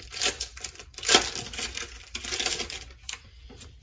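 A trading card pack wrapper being torn open and crinkled: a run of rustling, tearing bursts with the loudest about a second in, thinning to a few light clicks near the end.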